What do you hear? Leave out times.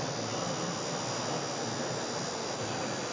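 Steady, even din of a busy exhibition hall, a constant rumble and hiss with no single sound standing out.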